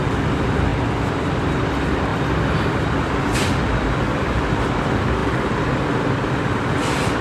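Steady road traffic noise with a low rumble, and two short high hisses, about three and a half seconds in and near the end.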